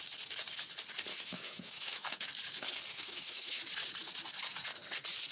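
An alcohol prep pad rubbed rapidly back and forth with gloved fingers, close to the microphone: a fast, even run of scratchy strokes, like swabbing skin clean before a procedure.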